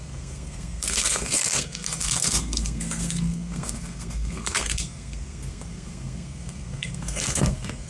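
Cardboard vinyl-record mailer sealed with packing tape, handled and turned over by hand: scuffs and crinkles of the cardboard and tape. They come in a cluster about a second in, then as short bursts about halfway through and near the end.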